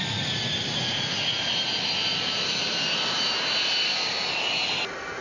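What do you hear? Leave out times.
F-35B Lightning II's F135 jet engine and lift fan in a vertical-landing hover.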